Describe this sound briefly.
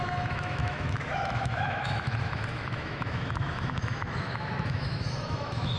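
Several basketballs bouncing on a hardwood court in a large, echoing gym, under indistinct chatter from players and spectators, with occasional short high squeaks.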